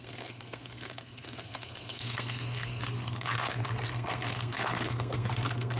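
A 2021 Topps Series 1 baseball card pack's wrapper being torn open and crinkled by hand: a run of crackles that grows louder toward the middle.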